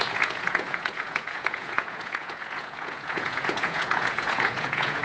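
Audience applauding, the clapping thinning a little around the middle and picking up again after about three seconds.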